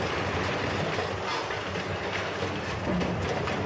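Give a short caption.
High-reach demolition excavator's hydraulic crusher jaws tearing into a concrete and steel building, with continuous clattering and grinding of breaking concrete and falling rubble and a few louder surges of crashing debris.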